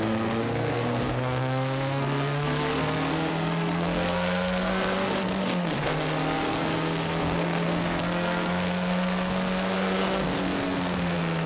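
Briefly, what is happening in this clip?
Single-seater race car's engine heard onboard at speed, its pitch rising and falling with the revs.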